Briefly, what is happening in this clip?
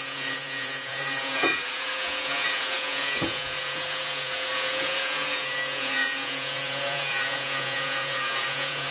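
Angle grinder with a wire cup brush scouring rust off a steel oil lamp's tank: a steady motor whine under the scratching of wire on metal.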